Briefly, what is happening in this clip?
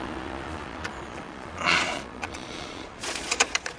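Irregular metal clicks and clinks of a spanner on a car battery's terminal clamp nuts as the terminals are tightened, with stretches of handling rustle.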